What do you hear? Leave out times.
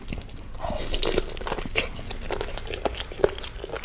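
Close-miked eating.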